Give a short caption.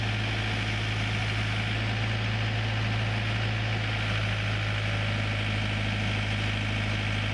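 Four-cylinder diesel engine of a 2001 Komatsu PC75 mini excavator idling steadily.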